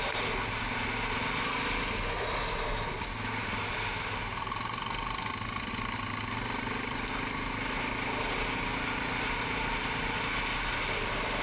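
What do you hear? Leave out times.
ATV engine running steadily while riding a gravel trail, its pitch shifting slightly with speed.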